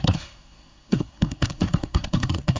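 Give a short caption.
Typing on a computer keyboard: quick runs of keystrokes in three short bursts with brief pauses between them.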